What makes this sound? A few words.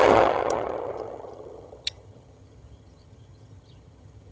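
pistol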